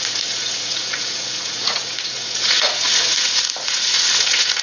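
Chopped garlic and ginger sizzling in hot oil in a wok, stirred with a wooden spatula that scrapes and knocks against the pan a few times, sharpest about two and three seconds in.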